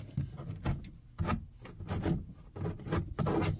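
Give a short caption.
Snap-on cordless drill spinning a 2.5-inch hole saw through the dash panel.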